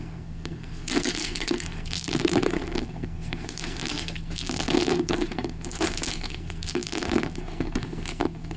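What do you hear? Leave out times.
A handful of eight plastic six-sided dice being scooped up, shaken in the hand and rolled onto a book, in repeated bursts of rattling and clacking.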